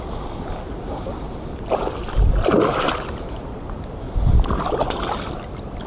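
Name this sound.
fish splashing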